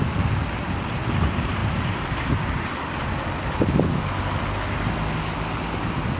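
Wind buffeting the microphone in uneven gusts over a low, steady engine rumble from vehicles at the roadside.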